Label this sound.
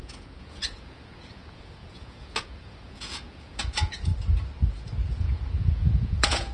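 folding stove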